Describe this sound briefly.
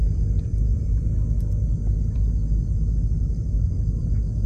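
A small boat's engine running steadily with a low rumble.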